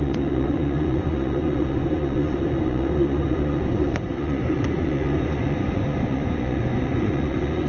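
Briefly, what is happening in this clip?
Steady engine and rushing-air noise inside an airliner cabin as the plane descends on approach to land.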